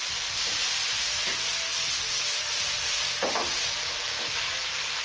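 Sauce sizzling hard in a hot wok of fried chicken and cucumber over a high gas flame. A metal ladle scrapes and strikes the wok, once faintly about one and a half seconds in and more clearly just past halfway.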